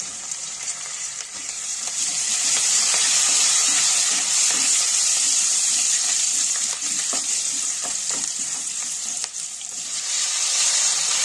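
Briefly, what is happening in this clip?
A few short knocks and brief noises.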